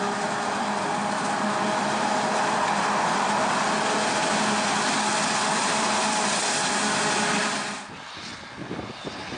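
Claas Jaguar 970 forage harvester chopping maize under load, with the tractor and trailer running beside it: a loud, steady machine drone with a steady hum. About seven and a half seconds in, the sound drops suddenly to a quieter, more distant running of the same machinery.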